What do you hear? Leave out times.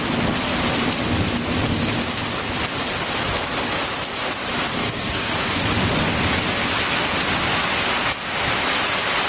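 Heavy rain pouring down steadily in a thunderstorm.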